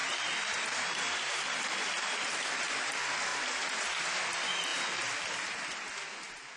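Concert hall audience applauding steadily after a symphony performance, fading out over the last couple of seconds.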